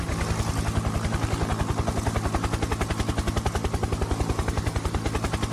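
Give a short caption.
Helicopter rotor sound: a steady, rapid, even chop of the main rotor blades over a low drone.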